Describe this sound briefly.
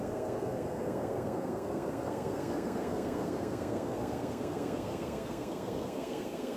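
Steady rushing surf on a sandy beach, slowly swelling and easing, mixed with wind on the microphone.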